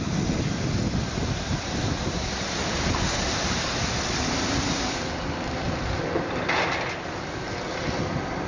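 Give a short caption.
Wind buffeting the microphone over the steady running of heavy diesel machinery: a Cat tracked hydraulic excavator working.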